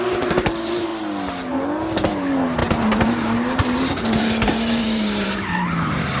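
Drift car's engine revving hard as its rear tyres squeal and spin in a slide, the engine note wavering and then falling away over the last couple of seconds, with scattered sharp crackles.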